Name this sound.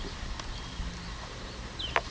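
cat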